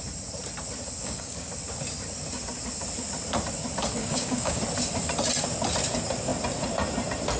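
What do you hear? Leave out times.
Narrow-gauge steam locomotive Tom Rolt hauling its train past.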